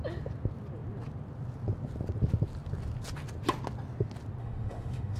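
A tennis racket strikes the ball on a serve about three and a half seconds in: one sharp crack with a brief ring from the strings, the loudest sound here. Lighter taps and scuffs on the hard court come before it.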